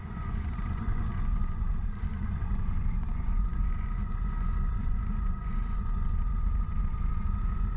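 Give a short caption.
Motorcycle engine running steadily at low parking-lot speed, with a held whine above the engine note.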